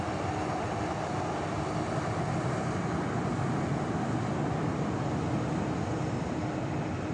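Airbus A330-300 twin-engine jet airliner climbing away: a steady jet engine roar with a constant hum underneath, beginning to fade near the end.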